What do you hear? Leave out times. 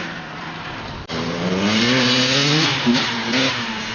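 KTM 250 TPI two-stroke enduro motorcycle being ridden, its engine revving up and falling back again and again as the throttle is worked.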